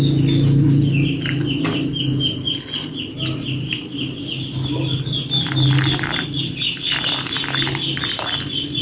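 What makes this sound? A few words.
bird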